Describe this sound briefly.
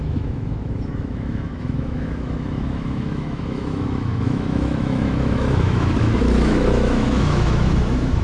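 Motor scooter engine running steadily at low speed along a narrow lane.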